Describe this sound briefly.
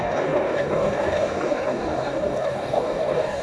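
Underwater sound picked up by a diver's camera.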